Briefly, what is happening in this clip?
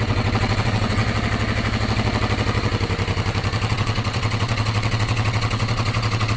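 1986 Honda Shadow VT500's V-twin engine idling steadily.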